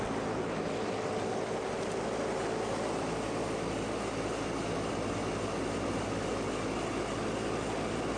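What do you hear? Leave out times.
Row of Ingersoll Rand air-conditioning condenser units running: a steady hum from the compressors and condenser fans.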